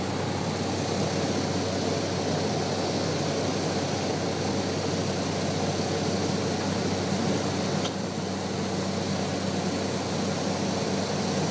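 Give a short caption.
Single-engine propeller airplane's engine and propeller droning steadily at an unchanging pitch, heard from inside the cockpit.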